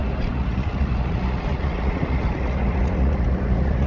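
Engine of a large emergency vehicle idling at a standstill: a steady low drone.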